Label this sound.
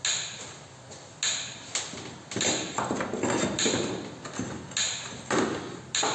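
electric fence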